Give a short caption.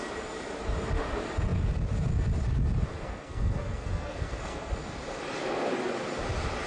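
Airbus A320neo-family airliner on takeoff: its jet engines run at takeoff power, a steady loud rush with a humming tone, as it lifts off and climbs away.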